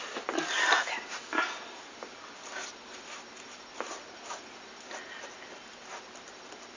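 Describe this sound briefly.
Paintbrush working watered-down glue: scraping and tapping in a plastic cup and brushing over paper towel on cardboard.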